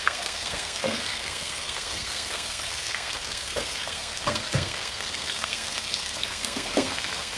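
Stuffed catfish fillets deep-frying in canola oil in a Dutch oven: a steady bubbling sizzle full of small crackles, with a few louder pops, the biggest about four seconds in and near the end.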